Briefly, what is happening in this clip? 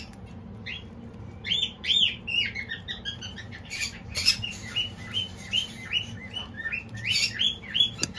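Small birds chirping in runs of short, quick notes.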